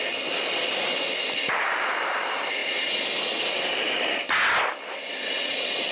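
Steady rushing hiss of jet flight noise heard over the aircraft's cockpit audio, with one sudden loud burst of noise lasting under half a second about three-quarters of the way through.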